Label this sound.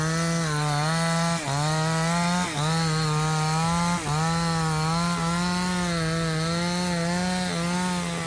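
chainsaw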